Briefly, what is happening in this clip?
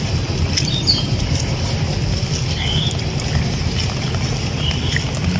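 Fish wriggling in shallow muddy water, with small irregular splashes and slaps over a steady low rumble.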